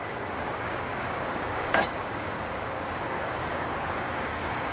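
A steady rushing noise, with one short metallic clink about one and a half seconds in as the steel tire bar knocks against the manual tire changer.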